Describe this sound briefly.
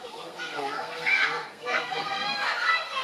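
Many children's voices chattering and calling out at play, overlapping continuously.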